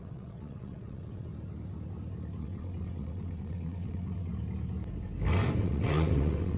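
The bullnose Ford F-150's 302 V8 idling, then revved up and back down about five and a half seconds in.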